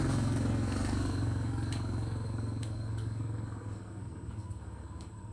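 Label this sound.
engine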